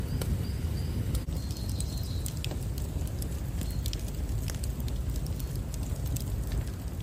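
Wood campfire crackling, with scattered sharp pops over a low steady rumble.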